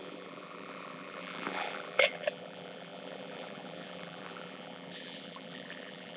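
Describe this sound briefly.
Hose-fed gas canister camping stove burning with a steady hiss.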